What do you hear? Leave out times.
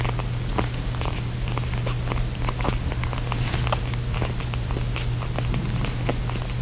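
Havanese puppies nursing from their mother.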